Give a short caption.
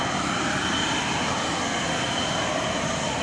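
JF-17 Thunder's single Klimov RD-93 turbofan running steadily on the ground at low power, a continuous jet roar with a high whine and a slowly swirling, phasing quality.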